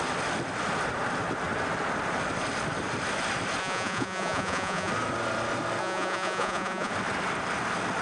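Loud, steady wind and road noise of a vehicle driving at speed, with wind buffeting the microphone. A faint steady hum joins in the middle and fades again.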